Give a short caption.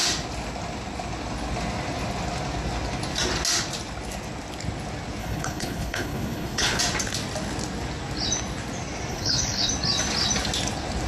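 Hand-milking a cow: milk squirting into a metal pail, with a few sharp metallic clinks against the pail.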